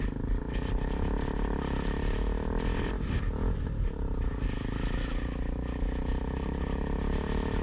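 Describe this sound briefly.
Single-cylinder four-stroke dual-sport motorcycle engine running while the bike is ridden over sand and gravel.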